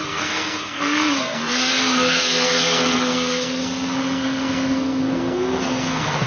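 Car engine held at high revs at a near-steady pitch during a burnout, with the rear tyres screeching and spinning in smoke. The revs drop away sharply near the end.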